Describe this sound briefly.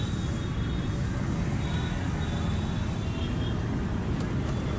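Steady rumble of busy city road traffic, with a few light clicks as a key is worked in a scooter's ignition switch.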